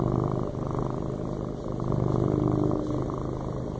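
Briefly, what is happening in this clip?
Tabby cat purring steadily while being scratched under the chin.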